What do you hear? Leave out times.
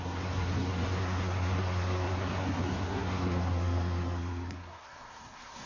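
Fire truck's engine running steadily with a low hum.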